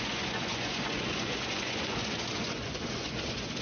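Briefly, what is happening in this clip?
Automatic car wash heard from inside the car's cabin: a steady, rain-like rush of water spray and washing cloths over the body.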